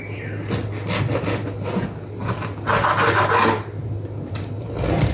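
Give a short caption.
A knife sawing back and forth through a crusty loaf of buckwheat bread on a wooden cutting board.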